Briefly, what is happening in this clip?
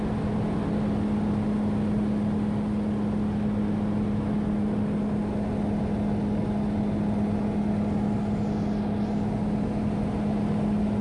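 Aeropro Eurofox light aircraft's engine and propeller droning steadily in cruise, heard from inside the cockpit: a loud, even drone with one strong low hum.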